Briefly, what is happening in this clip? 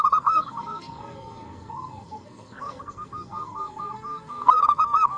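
Female zebra dove (perkutut) calling: rapid strings of short trilled coos at one pitch.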